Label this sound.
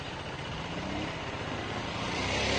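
motorcycle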